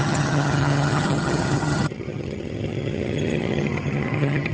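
Motorcycle engine running while riding, under heavy wind noise on the microphone. About two seconds in, the wind noise cuts off suddenly and the engine goes on more quietly with a steady low beat.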